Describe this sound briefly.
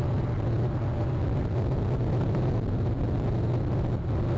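Steady low rumbling noise with no distinct calls or knocks.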